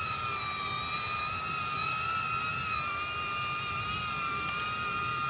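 DJI Neo mini drone hovering, its propellers giving a steady high whine that wavers slightly in pitch. The operator says the drone is acting odd.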